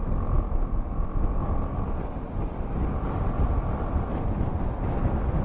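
Riding noise of a BMW G310 GS single-cylinder motorcycle at road speed: wind buffeting the microphone over the engine and tyre noise, with a faint steady whine in the first two seconds.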